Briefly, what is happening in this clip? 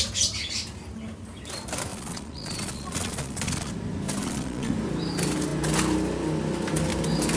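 Canary fluttering its wings in short bursts inside a wooden cage as it is caught by hand, with a few brief high chirps.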